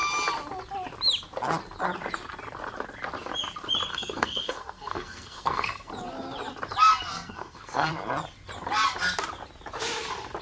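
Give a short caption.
Mixed poultry flock calling, mostly chickens clucking in short, irregular calls, with ducks and geese among them.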